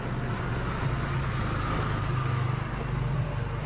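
A vehicle engine running steadily, a low hum under a rushing noise.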